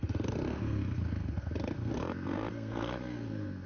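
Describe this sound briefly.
Honda CRF110F's small fuel-injected single-cylinder four-stroke running through a freshly fitted Pro Circuit T-6 exhaust, revved up and let back down several times.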